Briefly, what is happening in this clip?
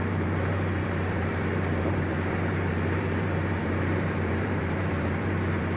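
A riverboat's diesel engine running steadily under way, a constant low drone, mixed with the rush of the wake along the hull.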